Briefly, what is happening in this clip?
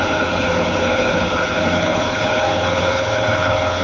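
Large commercial bowl dough mixer running, its hook arm kneading flour and water into bread dough: a steady mechanical drone with a low hum that pulses in a slow rhythm.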